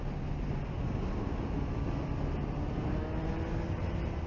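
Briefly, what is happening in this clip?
Motorcycle at highway speed.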